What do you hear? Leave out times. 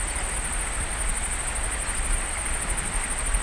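A steady, high-pitched chorus of insects, over wind rumbling on the microphone.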